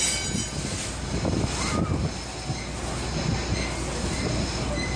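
Steamboat underway: steady mechanical running of its steam engine and machinery, with irregular knocks and a brief high squeal about half a second long at the start.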